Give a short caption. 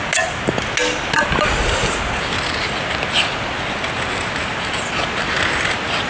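A knife splitting thin kindling sticks on a wooden chopping block.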